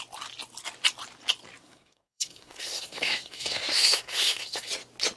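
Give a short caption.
Crunching and chewing of crispy fried chicken close to the microphone: many sharp crackles.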